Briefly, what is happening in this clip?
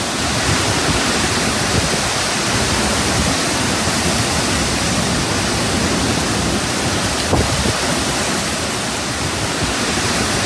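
Heavy storm rain pouring down in strong wind, a steady rushing hiss.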